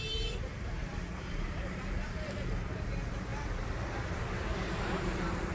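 Street traffic noise with a steady low rumble, and a short horn toot right at the start.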